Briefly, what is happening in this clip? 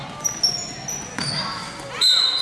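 Youth basketball game on a hardwood gym floor: the ball bouncing, sneakers squeaking in short high chirps, and players and spectators shouting, all echoing in the hall.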